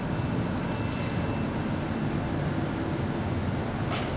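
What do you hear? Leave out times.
Steady roar of a hot shop's gas-fired glory hole and furnace burners, heavy in the low end.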